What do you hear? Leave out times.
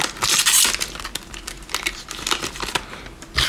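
Foil wrapper of a 2020 Panini Mosaic football card pack crinkling and tearing as it is ripped open by hand, in irregular bursts.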